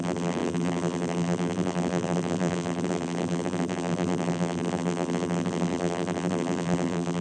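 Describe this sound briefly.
Steady, unchanging rushing noise of airflow and the KC-10 Extender's turbofan engines, heard from inside the tanker's rear boom operator station in flight.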